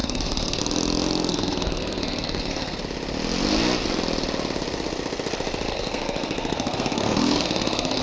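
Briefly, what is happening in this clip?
O.S. 52 four-stroke glow engine of a radio-control model plane running as it taxis, its pitch rising and falling with the throttle.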